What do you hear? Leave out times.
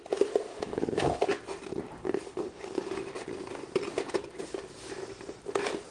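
Wooden bulkhead ring being handled and test-fitted against a fiberglass model jet fuselage: scattered light knocks, clicks and scrapes.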